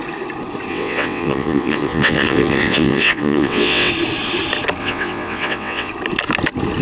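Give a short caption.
Scuba diver breathing through a regulator underwater.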